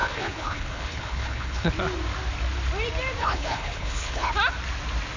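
Children's voices calling and chattering, high-pitched, with one rising squeal near the end, over a steady low rumble.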